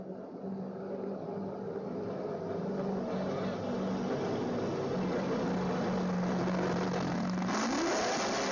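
Loud car engine growing louder as it approaches, holding a steady note, then revving up sharply about eight seconds in as it accelerates, with a rushing hiss joining in.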